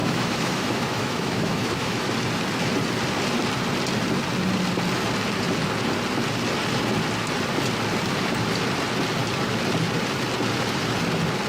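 Steady rain pattering on a car's windscreen and body, heard from inside the cabin, with a few sharper drop ticks.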